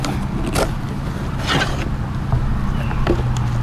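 Cardboard shipping box being pulled open by hand: a few short scrapes and rustles of the cardboard flaps, over a steady low hum.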